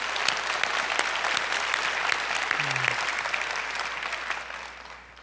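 Applause from a large seated crowd, with one person's sharp claps close to the microphone standing out at about three a second. The close clapping stops about two and a half seconds in, and the crowd's applause dies away soon after.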